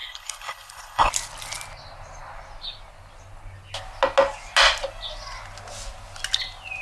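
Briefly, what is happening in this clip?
Hands pressing and kneading butter into a soft dough on a worktop.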